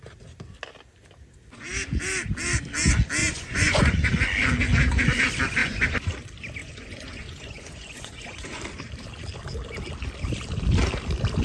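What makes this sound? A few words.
duck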